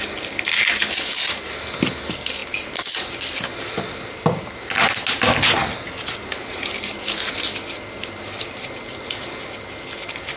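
Dry, papery garlic skin crackling and tearing as a clove is cut from the head and peeled with a kitchen knife, in several short bursts, with a knock on the wooden cutting board about five and a half seconds in.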